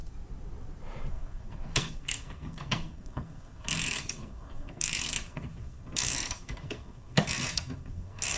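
Hand ratchet with a 7 mm socket unscrewing a small bolt: a few separate clicks at first, then bursts of rapid pawl clicking on each back-swing, about once a second.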